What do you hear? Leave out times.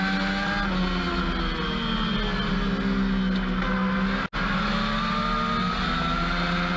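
Legends race car's Yamaha four-cylinder motorcycle engine at racing speed, heard from inside the cockpit.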